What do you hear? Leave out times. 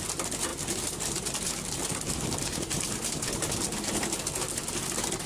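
Steady noise of a fishing boat under way at sea, with engine, wind and water mixed, and many short knocks and slaps throughout.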